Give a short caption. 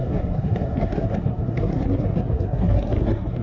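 Wind rushing over the microphone of a moving bicycle, a steady low rumble with scattered small knocks.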